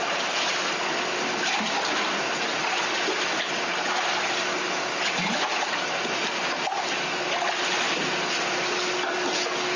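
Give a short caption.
Water splashing and sloshing as aluminium pressure-cooker bodies are dunked and rinsed in a water tank. A faint steady hum runs underneath.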